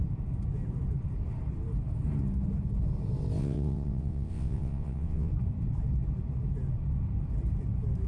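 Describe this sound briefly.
Road and engine noise inside a moving car's cabin, a steady low rumble, with a few short knocks or bumps scattered through it.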